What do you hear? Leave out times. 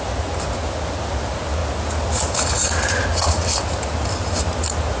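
Origami paper being folded and creased by hand: faint, intermittent crisp crackles and ticks of paper, coming in short clusters.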